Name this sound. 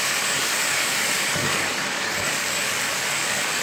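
fountain firework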